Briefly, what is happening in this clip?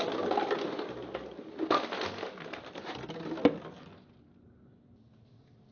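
Empty plastic water bottles being crushed and knocked over onto a hard floor.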